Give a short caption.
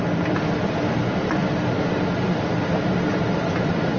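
Spoon stirring fenugreek leaves and potatoes in a cooking pan: a few light scrapes and clicks.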